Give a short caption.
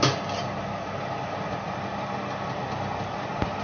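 Kitchen clatter: a few sharp knocks and clinks of dishes or utensils and a quick run of light ticks over a low steady hum.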